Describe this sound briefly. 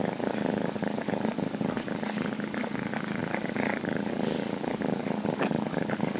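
Domestic cat purring steadily and faintly, with a few light clicks now and then.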